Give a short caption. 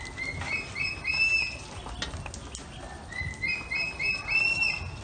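Pekin ducklings peeping.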